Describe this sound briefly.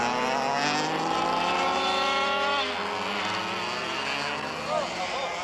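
Racing go-kart engine accelerating.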